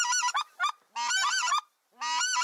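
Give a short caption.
Goose call blown close by in quick series of short, loud honks, answering geese flying overhead.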